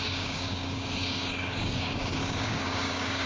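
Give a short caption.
John Deere four-wheel-drive tractor's diesel engine running steadily under load as it pulls a Balzer liquid manure tanker with soil injectors, growing steadily louder as it draws near.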